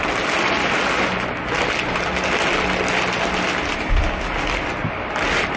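Plastic packaging rustling and crinkling as it is handled, with a dull thump about four seconds in.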